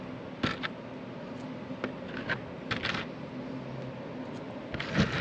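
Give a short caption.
Small steel flat washers and lock washers clinking against each other on a plastic tabletop as they are picked up and threaded onto bolts. The clicks are scattered.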